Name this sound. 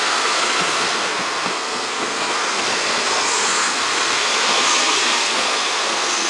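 train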